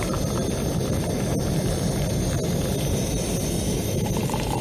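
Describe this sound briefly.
Hot pasta-cooking water trickling from a tilted pot, past its held lid, into plastic mugs: a faint, steady hiss.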